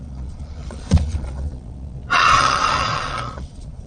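A long sniff in through the nose at a paper perfume tester strip held under the nose, lasting a little over a second and fading out. A short soft knock comes about a second earlier.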